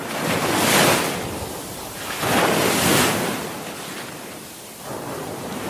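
Sea waves surging and washing in, two loud swells in the first three seconds and a softer one near the end.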